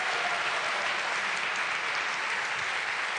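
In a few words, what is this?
audience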